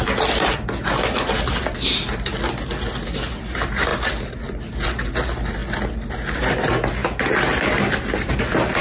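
Gift packaging being handled and unwrapped: rustling and crinkling in short spells with small clicks, busiest near the end.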